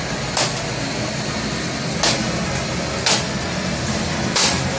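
A heavy wooden pole pounded down onto wood and the ground: four sharp knocks, irregularly spaced about a second or more apart, over a steady low rumble.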